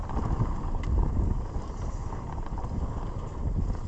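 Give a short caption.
Steady wind noise on the microphone of a fast-moving mountain bike, with the rumble of its tyres over a loose gravel and dirt trail.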